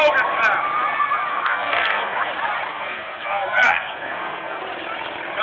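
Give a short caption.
Demolition derby cars' engines running and revving on a dirt track, mixed with crowd noise and voices.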